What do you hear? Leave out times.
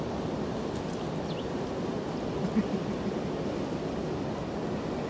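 Steady rush of flowing river water.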